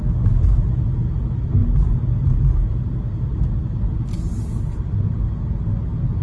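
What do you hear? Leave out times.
A car driving, heard from inside: a steady low road and engine rumble.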